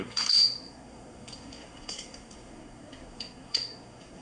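Steel 1911 pistol parts clicking and clinking as the slide and frame are handled and fitted together during reassembly. A few sharp metallic clicks with a short ring, loudest about half a second in and again about three and a half seconds in.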